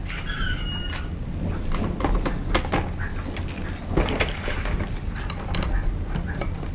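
Plastic clicks, taps and rattles of a foldable GPS quadcopter's arms and parts being handled and fitted together by hand. About half a second in, a short, high, held chirp is heard once over a low steady hum.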